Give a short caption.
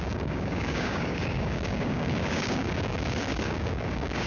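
Union Pacific double-stack container train passing close by at speed: a loud, steady rumble of steel wheels on rail with recurring clatters.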